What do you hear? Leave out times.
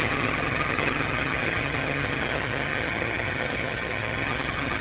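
Honda CRF250L dual-sport's single-cylinder four-stroke engine running steadily at cruising speed, heard from the rider's helmet camera over a low rumble of wind and gravel road noise.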